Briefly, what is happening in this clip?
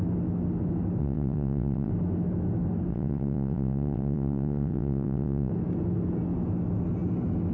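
Steady cabin noise of a Boeing 737-800 in cruise or descent, heard from a window seat over the wing: the drone of its CFM56-7B turbofan engines and rushing air, with a steady low hum under it.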